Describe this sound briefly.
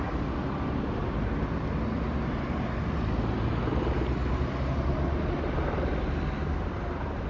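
Steady engine noise: a light helicopter flying overhead, mixed with road vehicle engines.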